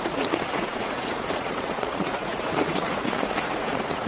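Heavy rain falling steadily, a dense patter of drops.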